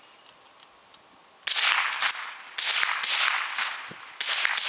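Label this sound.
rifle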